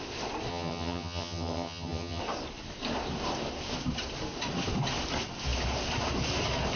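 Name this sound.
pig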